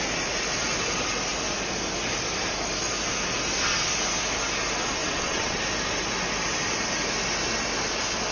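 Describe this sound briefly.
CNC thermal cutting torch cutting metal: a loud, steady hiss, strongest in the highs.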